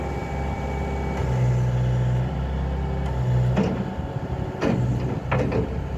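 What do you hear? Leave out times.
2006 Bobcat S300 skid-steer loader's diesel engine running steadily as the machine manoeuvres, its note shifting briefly a few times.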